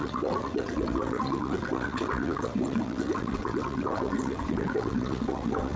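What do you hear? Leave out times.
Breath blown through a tube into a glass of water, bubbling rapidly and steadily.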